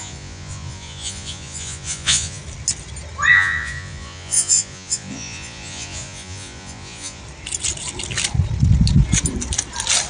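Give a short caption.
Scattered rustles and light clicks of bitter gourd vines and dry leaves being handled.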